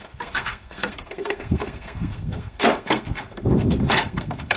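Plastic air filter box cover being pushed and worked into place by hand, with irregular scraping, rubbing and clicks of plastic on plastic, loudest around the middle and again near the end.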